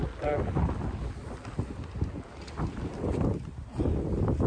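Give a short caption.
Wind buffeting the microphone, an uneven low rumble that gusts up and down the whole time.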